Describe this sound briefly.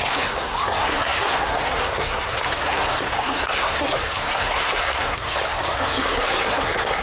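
Steady running-water sound, a continuous trickling and rushing with small irregular splashes.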